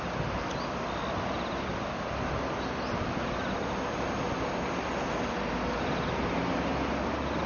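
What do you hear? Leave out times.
Distant jet airliner approaching to land, heard as a steady broad rumble that slowly grows louder.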